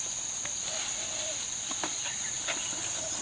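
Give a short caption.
Rural outdoor ambience: a steady high-pitched insect drone.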